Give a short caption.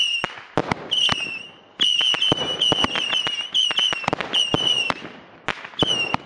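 Ground fireworks going off in a metal box: a dense run of crackling pops over a hiss.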